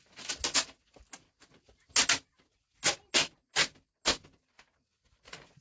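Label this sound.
vinyl film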